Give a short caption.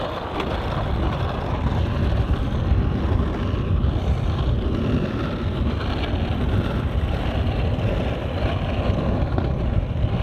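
Board wheels rolling fast down an asphalt street: a loud, steady rumble of urethane wheels on rough pavement.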